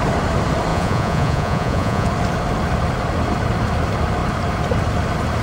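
Steady low outdoor rumble with a faint steady hum above it, like distant traffic.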